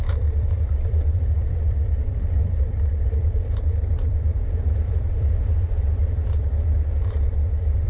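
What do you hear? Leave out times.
Steady low rumble of riding a bicycle through city streets, with scattered small clicks and rattles.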